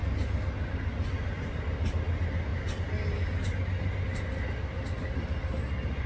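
Amtrak Northeast Regional passenger coaches rolling past close by: a steady, loud low rumble of steel wheels on the rails, with short sharp clicks every second or so.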